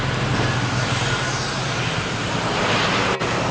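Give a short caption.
Lion Air Boeing 737-800 jetliner passing low overhead: its CFM56-7B engines give a loud rushing noise with a low hum and slowly sweeping tones.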